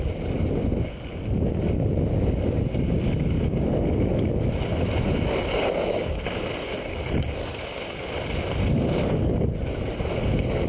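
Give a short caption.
Wind rushing over an action camera's microphone during a downhill ski run, mixed with skis scraping and hissing on packed snow.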